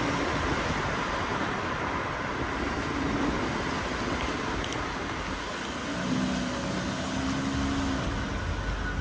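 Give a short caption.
Car rolling slowly, heard from inside the cabin: a steady hum of engine and tyre noise.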